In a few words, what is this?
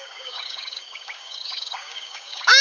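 bird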